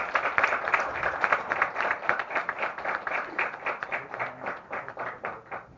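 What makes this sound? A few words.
applause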